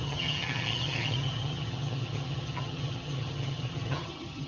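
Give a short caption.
Home-built concrete metal lathe running with a steady hum while an indexable insert takes a facing cut on brass stock.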